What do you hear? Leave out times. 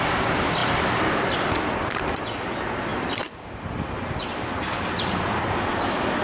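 Outdoor ambience.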